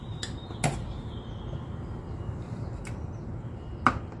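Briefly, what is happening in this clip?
Kitchenware being handled: a few sharp clicks and knocks.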